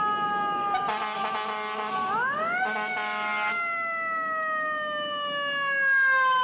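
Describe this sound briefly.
Fire engine siren.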